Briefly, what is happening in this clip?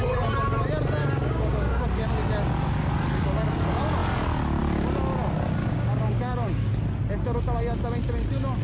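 Off-road motorcycle and side-by-side UTV engines running at idle in a group, a steady low hum, with people talking over it.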